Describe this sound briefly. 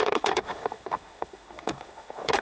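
Body-mounted GoPro knocking and rattling in its loosely secured base plate as the wearer moves.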